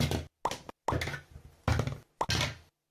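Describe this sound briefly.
Black 3D-printed plastic robot parts and gears set down one after another on a table.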